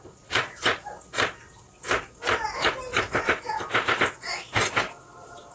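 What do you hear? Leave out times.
Kitchen knife dicing small potatoes on a cutting board.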